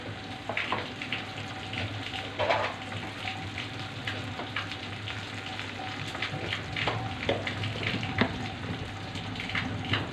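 Onions, whole spices and ginger paste frying in hot oil in a pan: a steady sizzle with irregular crackling pops.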